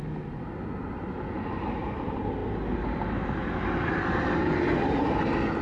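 Road vehicle noise: a rumble that swells to its loudest about five seconds in, then eases off.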